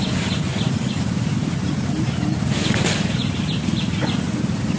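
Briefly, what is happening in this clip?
Forest ambience: a steady low rumble.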